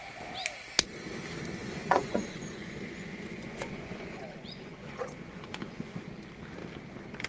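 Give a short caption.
Jetboil canister stove burning.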